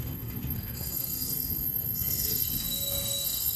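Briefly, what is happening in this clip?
Slow-moving train of empty open freight wagons rolling past, with a steady rumble of wheels on rails.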